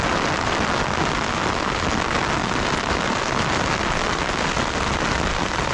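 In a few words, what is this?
rain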